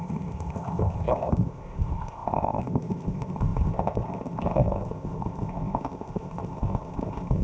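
Muffled water sloshing and gurgling picked up underwater while snorkelling, uneven and mostly low-pitched. It cuts off suddenly near the end.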